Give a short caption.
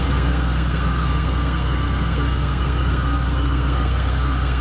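Crane's diesel engine running steadily under load while it lifts a marine engine, with brief dips in its hum.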